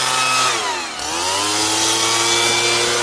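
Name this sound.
leaf blower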